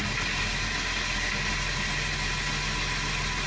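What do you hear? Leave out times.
Garbage truck's engine idling steadily, heard from inside a car.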